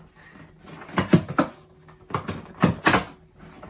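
A cardboard box being worked open by hand: a handful of short scrapes and taps of cardboard, a few about a second in and more near the end.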